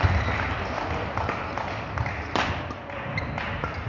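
Badminton rally: sharp racket hits on the shuttlecock, starting with a jump smash, with the loudest hit about two and a half seconds in.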